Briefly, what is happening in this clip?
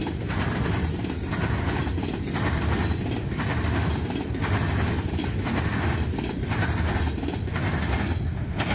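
Freight cars of a CSX train rolling past close by.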